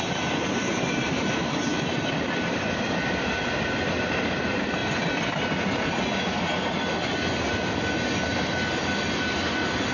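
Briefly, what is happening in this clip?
Freight train cars rolling past a grade crossing, wheels rumbling and clattering on the rails, with the crossing bell dinging steadily.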